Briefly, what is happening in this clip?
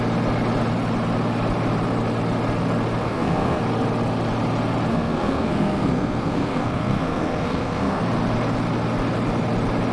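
Light aircraft's engine and propeller running steadily in cruise, heard loud from inside the cabin as a constant low-pitched drone.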